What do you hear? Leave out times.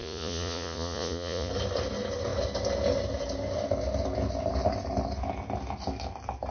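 Water running steadily, with a tone that slowly rises in pitch.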